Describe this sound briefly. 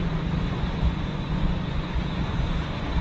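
Steady rumble of riding along a road: wind on the microphone and road noise.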